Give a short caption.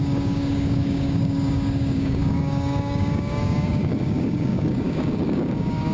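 Suzuki sportbike engine running at highway speed under a dense rushing noise. The pitch of the engine note shifts up and down a few times.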